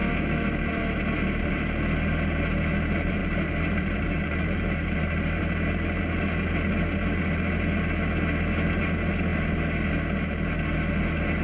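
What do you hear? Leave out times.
Quad (ATV) engine running steadily under way on a gravel road, its low note holding even.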